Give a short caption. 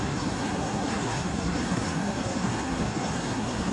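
Steady city street traffic noise, an even wash of engine and tyre sound with no tune or voice in it.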